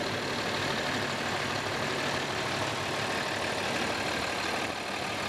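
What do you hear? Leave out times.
Diesel engine of a 2009 Sterling Acterra medium-duty truck idling steadily.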